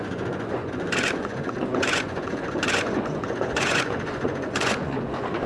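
Camera shutters firing, six sharp clicks spaced about a second apart.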